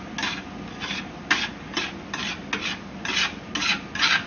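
Metal fork scraping and stirring a runny egg mixture around a stainless steel frying pan, in quick repeated strokes about three a second.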